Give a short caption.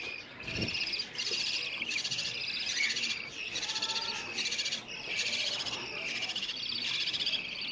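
Budgerigars chattering and chirping nonstop, a dense run of quick high chirps.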